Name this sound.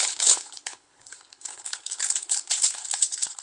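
card pack wrapper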